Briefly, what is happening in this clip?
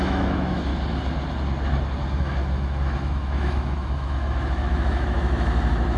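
Heavy truck running on the highway with a steady low engine and road rumble.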